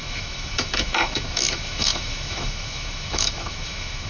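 Socket ratchet with a 14 mm socket working a battery terminal nut as a negative cable is fastened back on: about five separate metal clicks and rattles, the sharpest about a second in.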